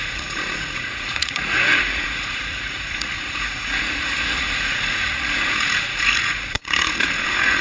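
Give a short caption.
Dirt bike engine under way, rising and falling with the throttle in several louder surges, with wind rushing over the microphone.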